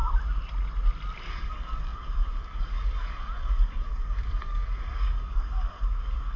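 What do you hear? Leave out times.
Steady low wind rumble on the microphone over gently lapping sea water, with faint distant calls drifting through.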